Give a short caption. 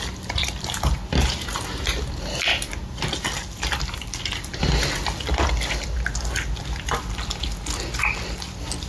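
Glossy slime packed with foam beads being kneaded, pressed and stretched by hand, giving irregular sticky clicks and pops.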